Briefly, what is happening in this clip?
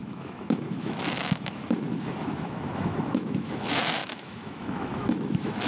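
Firework battery (cake) firing a volley.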